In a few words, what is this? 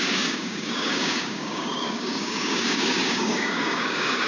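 breathing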